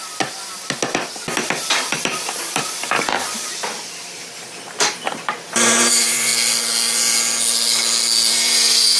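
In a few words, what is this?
table saw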